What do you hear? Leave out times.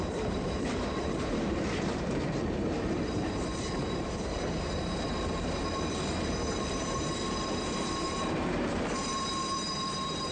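Railroad passenger coaches rolling past close by, their steel wheels clattering over the rail joints.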